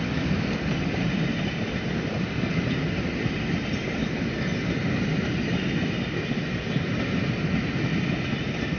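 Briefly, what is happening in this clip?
Two Class 50 diesel locomotives with English Electric 16-cylinder engines under power as they pull away, a deep engine rumble with a steady whine.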